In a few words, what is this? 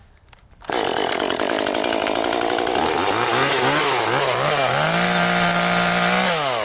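chainsaw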